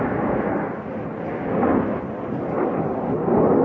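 Jet aircraft engines flying over in formation: a continuous rumbling roar that swells and eases.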